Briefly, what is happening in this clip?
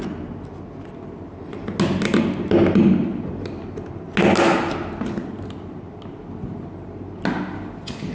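Laser-cut plywood parts of a UGEARS Wolf-01 wooden model pistol being handled and fitted together: irregular sharp wooden clicks and knocks.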